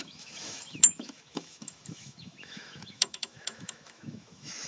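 Freshly landed redfin flapping on a carpeted boat floor: irregular thumps and slaps, with a few sharp knocks.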